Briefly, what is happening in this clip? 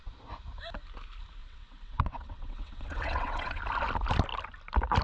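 Water splashing close against the camera as a swimmer paddles in a river pool.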